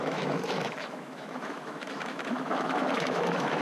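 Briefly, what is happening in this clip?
Mountain bikes riding past on a dirt trail: tyres rolling over dirt with chain and freewheel clicking and rattling.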